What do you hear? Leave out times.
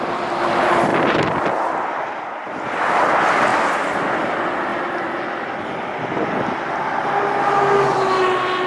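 Road traffic: motor vehicles passing one after another, each swelling and fading.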